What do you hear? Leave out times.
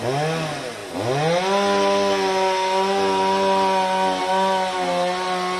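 Two-stroke chainsaw cutting into an areca palm trunk at full throttle, its engine pitch repeatedly sagging and recovering as the chain bites.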